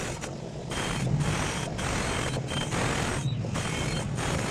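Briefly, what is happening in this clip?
Wire brush wheel on a bench-mounted electric motor scrubbing a bent metal pipe: a steady harsh scraping hiss over the motor's hum, broken by many short breaks as the pipe shifts on the wheel.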